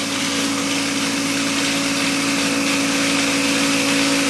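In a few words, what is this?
seed counter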